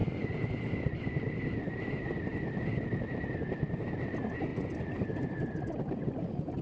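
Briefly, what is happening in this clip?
Electric commuter train running at speed, heard from inside the carriage.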